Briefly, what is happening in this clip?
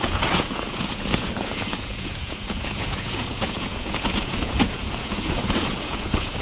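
Mountain bike riding a dirt trail: steady tyre and wind noise with frequent clicks and knocks as the bike rattles over the bumps.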